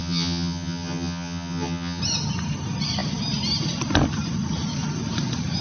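Outdoor ambience: a steady low rumble with a few short, high chirps now and then, and a single sharp click about three and a half seconds in.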